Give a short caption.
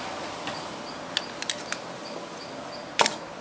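Scattered sharp clicks and taps of an LED and small parts being handled against an amplifier's circuit board.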